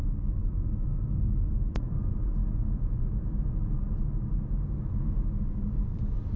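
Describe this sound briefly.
Inside the cabin of a 2024 Renault Symbioz E-Tech Full Hybrid on the move: a steady, low road and tyre rumble. A few faint, brief higher hisses come and go.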